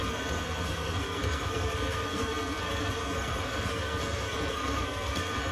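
Electric stand mixer running steadily with a dough hook kneading yeast dough, set a little above its slowest speed: a constant motor whine over a low hum.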